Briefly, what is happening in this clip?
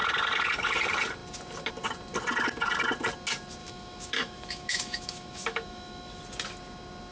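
Sharp wooden knocks at an uneven pace as a mallet drives a wooden handle and wedge into a ball peen hammer head.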